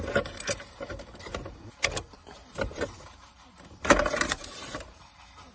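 Plastic centre-console trim of a 2011 Ford Mustang being pried loose and lifted out around the shifter: irregular plastic clicks, knocks and rattles, with a louder clatter about three and a half seconds in.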